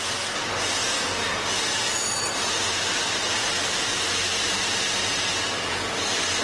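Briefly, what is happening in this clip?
Steady mechanical running noise of a CNC beam-punching line for lorry chassis beams: a continuous low hum under an even hiss, with no distinct punch strokes standing out.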